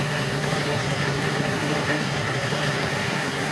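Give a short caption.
Large Caterpillar diesel generator engine running steadily.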